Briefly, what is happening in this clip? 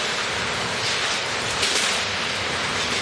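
Dense crackling of small electrical sparks still discharging inside an acrylic block etched with a Lichtenberg figure, over a steady low hum.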